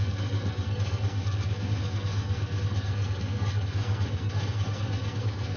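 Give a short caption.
Electric potter's wheel running steadily, its motor giving a constant low hum as clay is centred on the spinning wheel head.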